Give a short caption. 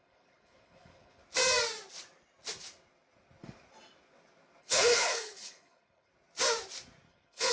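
A light-up toy blown at the mouth: a few long notes that each fall steeply in pitch.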